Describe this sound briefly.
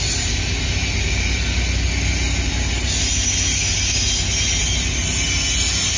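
Double-stack intermodal container train passing slowly: steady low rumble of wheels on rail and rattling of the well cars.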